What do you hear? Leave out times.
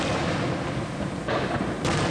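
Aerial firework shells bursting in steady succession.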